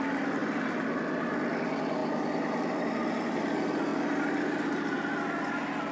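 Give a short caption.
Heng Long Leopard 2 RC tank's sound unit playing its simulated tank-engine sound, mixed with the whine of its electric drive motors and gearboxes as it drives over grass; the engine note steps up and down in pitch with the throttle.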